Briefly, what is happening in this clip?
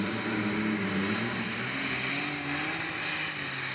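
Modified pulling tractor's engine running hard under load as it hauls a weight-transfer sled.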